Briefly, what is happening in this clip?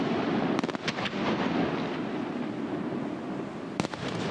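Fireworks display going at full intensity: a continuous dense barrage of shell bursts that blends into a steady rumble.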